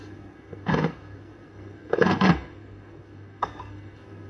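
Metal spoon scraping and clinking against a plate as food is scooped up, in a few short bursts, the loudest about two seconds in, over a steady low hum.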